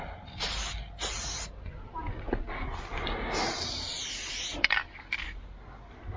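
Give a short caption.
Aerosol spray paint can hissing in a series of short bursts.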